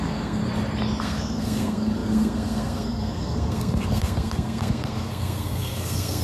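Two cats wrestling on a tiled floor: a few soft taps and scuffs from paws and claws over a faint, steady low hum.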